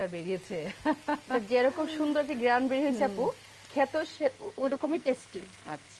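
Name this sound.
frying food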